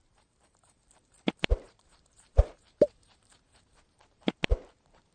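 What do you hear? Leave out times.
About a dozen short, hollow knocks or plops at irregular intervals, several of them in quick pairs.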